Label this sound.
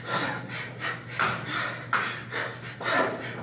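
breathing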